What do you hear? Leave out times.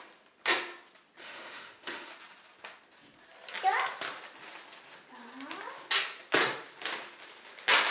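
Long latex modelling balloons squeaking and rubbing as they are twisted and bent into a bunny figure: a run of sharp squeaks and rubs, a few of them gliding upward in pitch.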